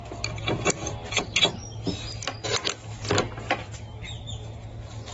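Scattered light clicks and knocks of tool handling: a metal file set down on a wooden table, then a steel C-clamp and an aluminium tag blank gripped and shifted. The sharpest knock comes about three seconds in, over a steady low hum.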